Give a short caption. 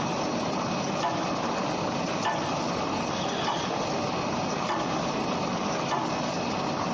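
Tulip muffin cup making machine running steadily: a dense, continuous mechanical clatter from its rotary turret and forming station, with frequent light knocks as the paper cups are pressed.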